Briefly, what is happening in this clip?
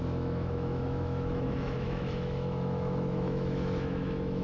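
Small outboard motor of a Solo Skiff running steadily at cruising speed.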